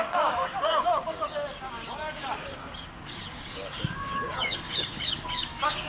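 Shouts and calls of children's and coaches' voices carrying across a football pitch, in short arching calls with one longer call about four seconds in. A dull thud sounds just after four seconds.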